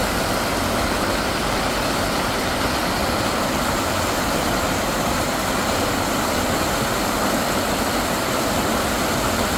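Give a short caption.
Steady rushing of a mountain stream flowing over rocks.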